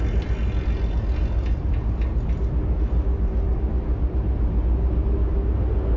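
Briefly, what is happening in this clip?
Loud, steady low rumble of a ship's engine exhaust and machinery in and around the funnel.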